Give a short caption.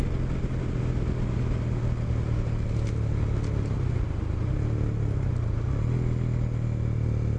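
Single-cylinder underbone motorcycle engine running on the road with wind rushing over the microphone.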